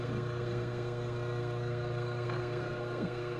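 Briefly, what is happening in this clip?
Steady electric hum from a La Marzocco Leva lever espresso machine while a shot pours into the cup.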